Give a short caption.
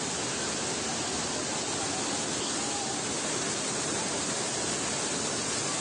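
Waterfall heard close up.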